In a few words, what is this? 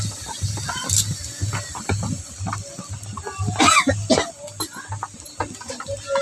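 spoon in wok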